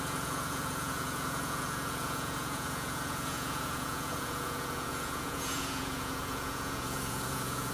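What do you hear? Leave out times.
Doosan DBC-130L-II CNC horizontal boring mill powered on, its motors running with a steady machine hum and a low tone that comes and goes. A few faint clicks sound over the hum.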